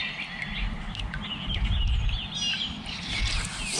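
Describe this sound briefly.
Several birds singing and chirping throughout, with occasional low bumps and knocks from a plastic kayak and its paddle being handled.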